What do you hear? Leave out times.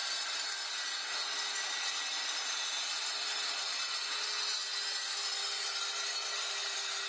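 Standard circular saw fitted with a diamond blade, cutting a shallow control joint (about 1/8 inch wide, 3/8 inch deep) into a concrete slab. It runs steadily under load, a constant motor whine over the grinding noise of the blade in the concrete.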